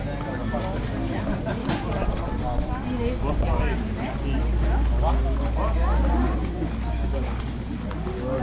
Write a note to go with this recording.
I'm standing in the middle of a small green market place. People cricle round the stools of local products...